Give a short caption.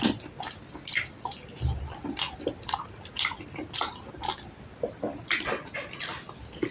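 A person chewing a mouthful of rice and boiled egg with curry.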